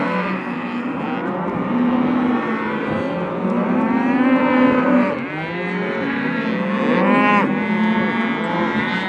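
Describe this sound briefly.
A large herd of cattle mooing, many calls overlapping one another without a break.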